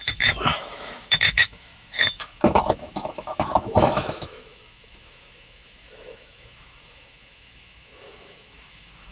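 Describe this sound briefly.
Scissors snipping the loose twine ends off a cord-wrapped handle.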